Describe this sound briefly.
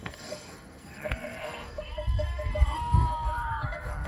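A grazing flock of sheep bleating now and then.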